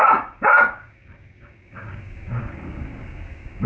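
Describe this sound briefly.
Two dogs, a German Shorthaired Pointer and a Springer Spaniel, play-fighting.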